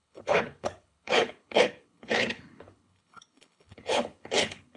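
Scratching into watercolour paper: a run of short rasping strokes, roughly two a second, with a pause about midway.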